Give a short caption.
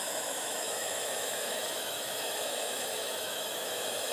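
Bissell 3-in-1 stick vacuum running steadily, its floor nozzle pushed back and forth over a shag rug; the rush of suction air swells and eases gently with each stroke.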